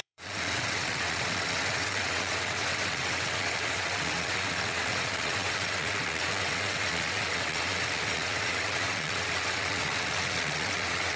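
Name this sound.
drilling rig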